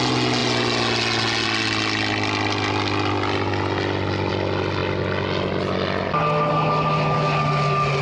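WWII piston fighters' V12 engines on low flypasts. First a P-51 Mustang passes, its engine note falling as it goes by. After a cut about six and a half seconds in, a Hawker Hurricane passes with its own note also falling.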